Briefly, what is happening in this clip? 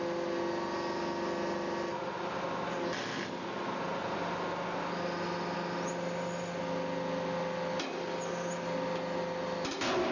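Hydraulic press running with a steady hum of several tones while its ram crushes a stack of plywood. The wood gives sharp cracks a few times and some brief high squeals.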